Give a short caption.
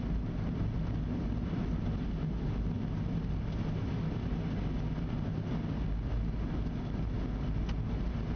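Steady cabin road noise of a car cruising at highway speed on wet pavement: a low, even rumble of engine and tyres with a faint hiss above it.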